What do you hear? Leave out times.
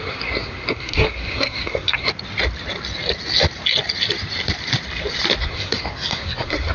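A goat grazing close by, faintly heard tearing off and chewing grass and flowers.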